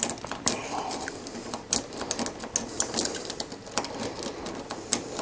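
Lock pick working the pins of a Master Lock M5 Magnum padlock under tension from a wire tension wrench: faint, irregular metallic clicks and ticks, several a second.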